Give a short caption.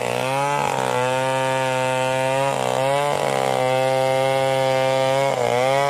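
Two-stroke STIHL gasoline chainsaw cutting into a felled coconut palm trunk.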